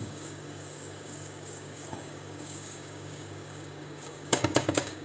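A silicone spatula stirring dry, toasting ground spices around a non-stick frying pan over a steady low hum. Near the end comes a quick clatter of several sharp knocks of the spatula against the pan.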